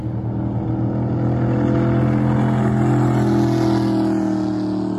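Water ski race boat's engine running at high speed as the boat passes, growing louder to a peak a little past halfway, then fading.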